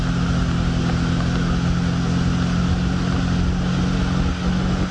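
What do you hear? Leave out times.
Motorboat engine running at speed while towing, over the rush of its churning wake.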